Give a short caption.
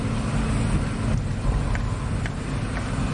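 Engine and tyre noise of a moving road vehicle climbing a winding highway, its engine note slowly rising and falling with speed.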